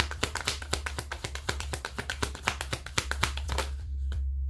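A deck of tarot cards shuffled by hand: a rapid run of crisp card clicks, about seven a second, that stops about three and a half seconds in.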